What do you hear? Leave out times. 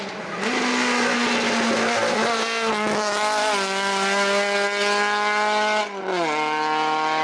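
VW Golf Mk2 race car's engine revving hard under acceleration, its pitch climbing through each gear and dropping at the gear changes.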